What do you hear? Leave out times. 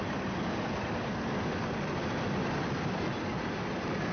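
Empty covered hopper cars of a freight train rolling past at speed: steady, unbroken noise of steel wheels running on the rails.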